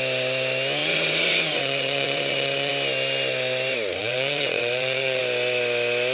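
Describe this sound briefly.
Chainsaw running at high revs close by, its engine note sagging and recovering again and again.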